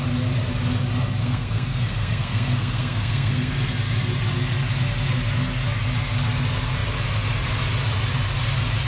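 A 1973 Chevrolet Caprice convertible's engine idling steadily with an even, low rumble.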